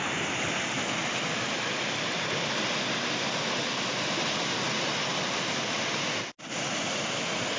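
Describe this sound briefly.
Steady rush of water from a waterfall about 30 m high and the shallow rocky stream below it: an even hiss with no pitch.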